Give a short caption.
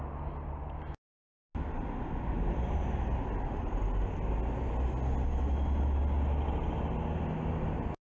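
Steady wind rumble on the microphone of a camera carried on a run, over road traffic.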